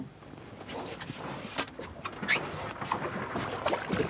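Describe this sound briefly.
Hooked tripletail splashing and thrashing at the surface beside a boat.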